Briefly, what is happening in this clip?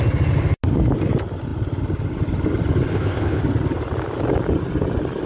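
Motorcycle engine running, heard from on the bike, with a steady low rumble.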